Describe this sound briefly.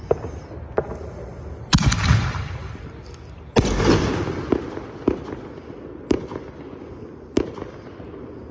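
Raccoon Neon Skies firework firing a long run of shots.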